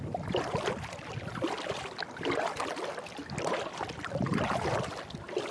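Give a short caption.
Kayak paddle strokes.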